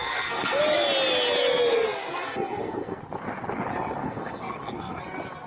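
Football spectators' voices: a sharp knock about half a second in, then one long drawn-out shout that falls slightly in pitch, followed by a lower murmur of crowd chatter.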